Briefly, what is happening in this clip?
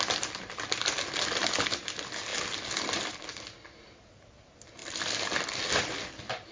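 Packaging crinkling and rustling as a cardboard box is unpacked by hand, in spells with a few short pauses.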